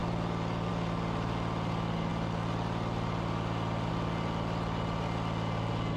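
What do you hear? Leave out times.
Farm stock pulling tractor's engine running steadily at full throttle under load as it drags the pulling sled.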